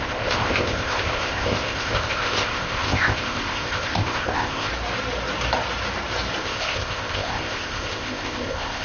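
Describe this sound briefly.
Pancit odong noodles and vegetables stir-frying in a pan: a steady sizzle, with a utensil clicking and scraping against the pan now and then as the food is tossed.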